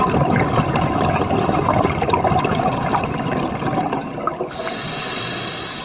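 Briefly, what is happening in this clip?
Scuba breathing through a regulator, heard through an underwater camera housing.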